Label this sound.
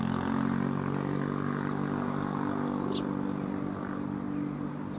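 vehicle engine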